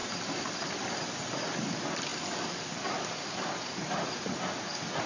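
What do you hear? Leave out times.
Hoofbeats of a ridden sorrel stallion on the soft dirt footing of an indoor arena.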